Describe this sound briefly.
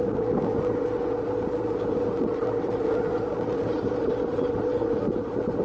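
Sightseeing boat's engine running with a steady drone.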